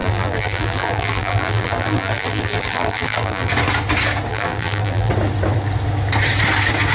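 Silicone pastry brush dabbing and brushing oil over a disposable aluminium foil tray, giving irregular crinkling clicks from the thin foil over a steady low hum.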